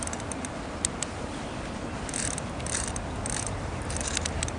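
Carp fishing reel's clutch ratchet clicking in short bursts as line is pulled off the spool a foot at a time, lengthening the depth of a zig-rig bait below its float.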